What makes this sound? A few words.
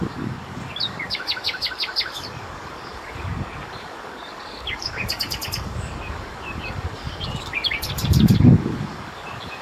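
nightingale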